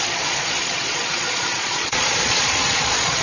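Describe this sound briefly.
Horizontal band sawmill cutting through a large ironwood log.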